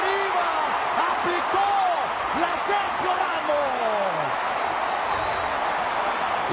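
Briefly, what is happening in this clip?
Large stadium crowd: a dense, steady din of many voices, with individual shouts rising and falling above it.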